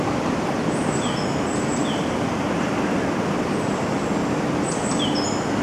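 Steady outdoor background noise with a faint low hum. Over it come several short, high bird chirps and calls, a few of them dropping in pitch, around one to two seconds in and again near the end.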